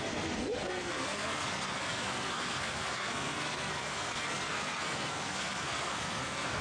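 Heavy rain mixed with small hail pelting down onto paving blocks and foliage, a loud, steady rushing downpour.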